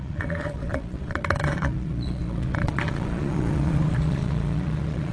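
Snack can scraping and rattling on gravel in short scratchy bursts as a young macaque pushes and paws at it, over a low steady hum that swells in the second half.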